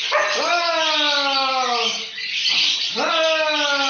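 A dog howling: two long drawn-out calls, each rising sharply at the start and then sliding slowly down in pitch, with a short gap between them.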